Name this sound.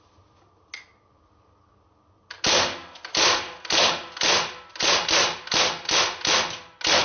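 BB gun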